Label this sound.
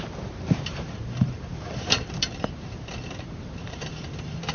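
zipper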